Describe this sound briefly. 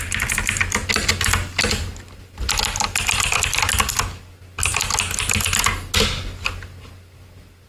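Typing on a computer keyboard.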